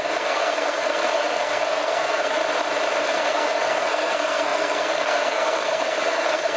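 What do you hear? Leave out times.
Radial drill press running at 1425 RPM, a number 25 drill bit boring a deep tap-drill hole into a cast iron casting: a steady hum with a rasping cutting noise.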